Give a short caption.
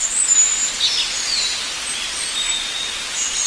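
Birds chirping and trilling: many short, high-pitched calls and quick trills, one after another, over a faint steady hiss.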